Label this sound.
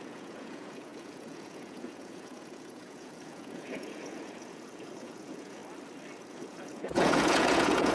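aircraft engine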